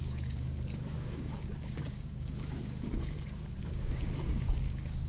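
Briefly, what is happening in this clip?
A boat motor hums steadily and low throughout, with a few sharp clicks scattered through.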